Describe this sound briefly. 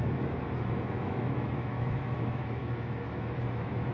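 Porsche 997.1 Carrera S's 3.8-litre flat-six heard from inside the cabin, its note rising and falling under steady road and tyre noise.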